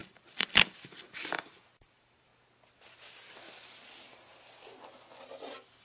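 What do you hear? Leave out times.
A Stentor violin case being handled and unzipped: a few sharp clicks and knocks.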